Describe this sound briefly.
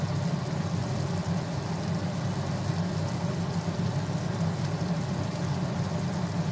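Steady low hum with an even hiss over it, unchanging throughout, in a kitchen where a pot of chicken adobo simmers on a low flame.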